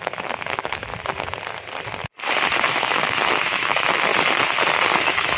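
Heavy rain falling, a steady hiss of countless drops. It drops out for a split second about two seconds in and comes back louder.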